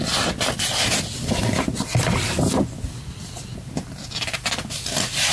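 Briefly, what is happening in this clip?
Pages of an old comic book being turned and handled: paper rustling in a run of short bursts.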